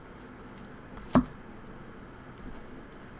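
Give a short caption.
Stacks of sleeved trading cards handled and set down on a playmat.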